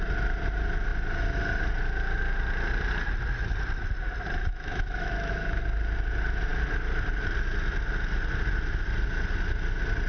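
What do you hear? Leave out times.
Go-kart engine running continuously as the kart is driven through corners, its pitch rising and falling with throttle, over a steady low rumble.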